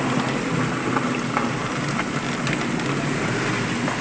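Car rolling slowly along a dirt road, heard from inside the cabin with the side window open: steady tyre and road noise with a low engine hum and a few small crackles.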